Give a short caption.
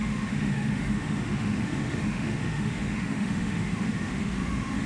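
Rice mill machinery running: a loud, steady mechanical drone with a constant low hum and a couple of steady higher whines held over it.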